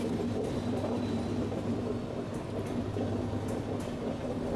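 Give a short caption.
Passenger train running along the track, heard from on board: a steady rumble and hum with irregular sharp clacks of the wheels over rail joints.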